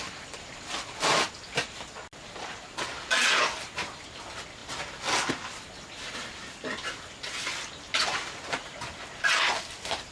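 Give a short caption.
Steel trowel scraping and knocking on wet mortar and concrete blocks.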